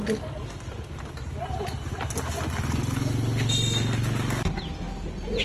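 A small underbone motorbike's engine running, its hum growing louder over a couple of seconds and then cutting off abruptly a little before four and a half seconds in.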